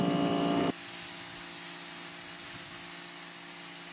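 Parkside PHD 170 C2 pressure washer at work. First a rotary surface cleaner runs over decking with a steady whine over spray noise. About a second in this changes abruptly to a lance's high-pressure water jet hitting a slab, a steady high hiss.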